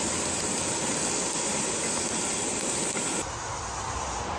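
A quesadilla frying in oil in a nonstick pan over a camp stove: a steady sizzling hiss with faint crackles, which drops and turns duller about three and a half seconds in.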